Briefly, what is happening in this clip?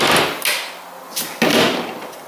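Standard hammer tapping a pin punch to drive the locking block pin out of a Glock 20SF frame.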